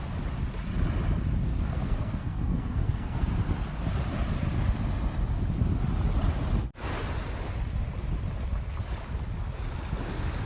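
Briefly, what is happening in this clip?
Wind buffeting the microphone over the wash of small waves in shallow sea water.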